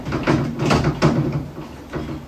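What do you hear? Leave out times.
Irregular small clicks, taps and rattles of hands handling the over-the-range microwave's casing and mounting parts.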